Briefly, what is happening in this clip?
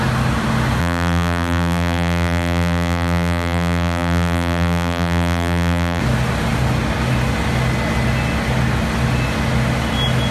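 Fire engines' diesel engines running steadily at the fireground: a loud, even drone with a regular low throb.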